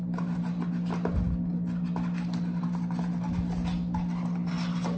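Light handling sounds: hands shifting a phone charger and cable on a clear plastic tray and reaching into a cardboard phone box, with scattered soft rustles and taps over a steady low hum.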